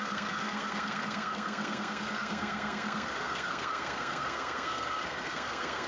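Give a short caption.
Diesel freight locomotives running: a loud, steady engine drone with a high whine throughout.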